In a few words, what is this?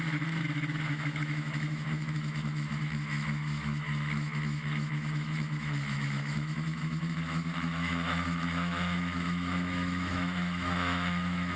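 tricopter motors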